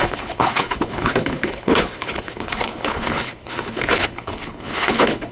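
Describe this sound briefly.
Cardboard trading-card hobby box being handled and opened by hand.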